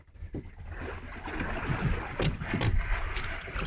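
Wind buffeting the microphone and water washing against a small boat's hull, with a few light knocks.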